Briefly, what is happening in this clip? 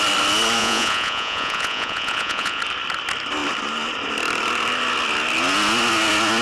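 Motocross bike engine at full race effort, its revs rising and falling again and again as the rider accelerates and backs off around the dirt track. Heard from the bike's onboard camera with a steady rush of wind noise.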